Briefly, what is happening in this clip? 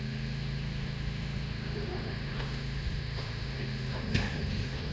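A steady low motor hum, like an idling engine.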